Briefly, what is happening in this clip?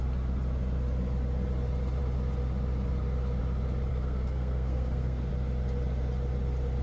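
Steady, loud drone of a ship's engine machinery running continuously, a deep hum with a few steady higher tones over it.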